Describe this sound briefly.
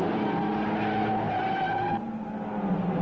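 Car engines revving hard and rising and falling in pitch as they shift gears, with repeated tyre squeals as the cars corner at speed.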